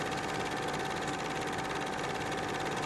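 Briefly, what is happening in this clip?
Super 8 film projector running: a steady mechanical whir with one constant tone, unchanged through the picture cuts.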